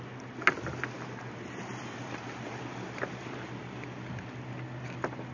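Footsteps on a beach of rounded pebbles, with a few sharp clicks of stones knocking underfoot, the loudest about half a second in, over a steady low hum.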